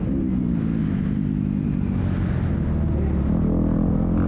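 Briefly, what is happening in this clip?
Dirt bike engine heard from on board, revving up and down with the throttle as the bike is ridden round the track.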